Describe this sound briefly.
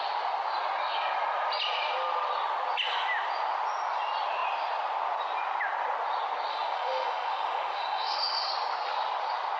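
Morning birdsong: several birds giving short chirps and quick trills, scattered through.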